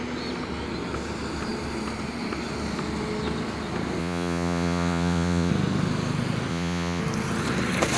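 Road traffic on the highway, with a vehicle's engine growing louder and passing from about halfway through over a steady traffic hum.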